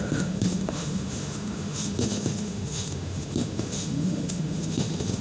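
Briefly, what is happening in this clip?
Thin metal knitting needles clicking against each other as stitches are knit along a row of wool: about seven faint, sharp clicks at irregular intervals.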